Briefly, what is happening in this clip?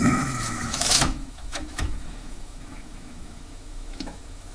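A 5.25-inch floppy disk being slid out of a Kaypro 1's disk drive.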